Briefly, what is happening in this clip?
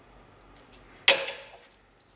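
A parking-brake return spring on a rear brake caliper snaps off its hook as it is levered with a flathead screwdriver.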